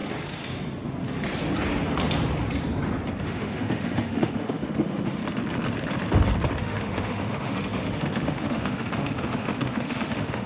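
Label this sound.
suitcase wheels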